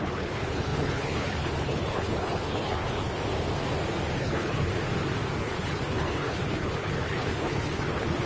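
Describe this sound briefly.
Steady rushing of surging floodwater with a low rumble underneath, even throughout.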